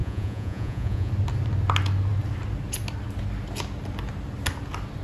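A handful of light, sharp clicks, about five spread irregularly over a few seconds, over a faint low hum that is stronger in the first two seconds.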